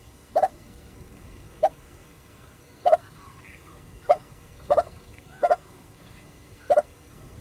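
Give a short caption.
A bird calling over and over.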